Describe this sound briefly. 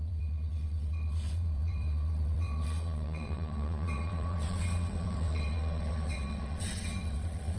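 Union Pacific EMD SD70M diesel locomotives running past at close range, with a heavy, steady low engine rumble.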